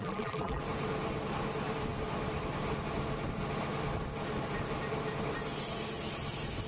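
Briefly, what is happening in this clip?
Steady drone of running industrial machinery with several steady hum tones.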